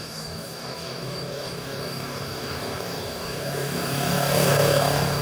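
Kawasaki Z300 parallel-twin with an aftermarket Akrapovic full-carbon exhaust riding past: the exhaust note grows steadily louder, peaks about four and a half seconds in as the bike passes, then begins to fall away.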